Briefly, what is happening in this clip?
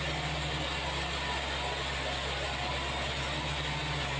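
Large band sawmill running steadily without cutting, a low machine hum.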